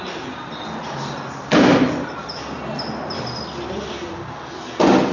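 Two cornhole bags landing on a wooden cornhole board, two sharp thuds about three seconds apart, each with a short echo.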